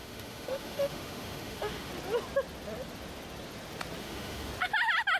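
Mountain stream water running steadily, then a loud burst of laughter near the end.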